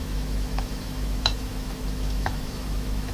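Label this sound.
mouse and keyboard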